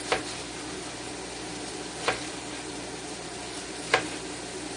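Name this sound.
knife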